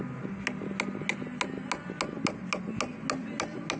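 Lump hammer striking a steel pin held against brickwork, driving it into the wall. About a dozen sharp metal-on-metal blows with a brief ring, at a steady pace of about three a second, beginning about half a second in.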